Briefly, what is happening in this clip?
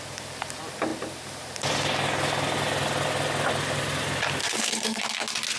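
A plastic shark-jaw toy being crushed under a car tyre.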